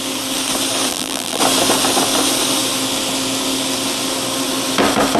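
Fava beans sautéing in oil in a skillet: a steady sizzle with a faint steady hum beneath it, the spatula stirring lightly, and a few quick knocks of the spatula against the pan near the end.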